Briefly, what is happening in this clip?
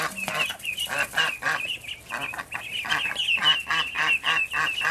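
Ducks calling: half-grown ducklings with an adult duck.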